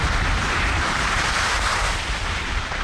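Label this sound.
snow scraping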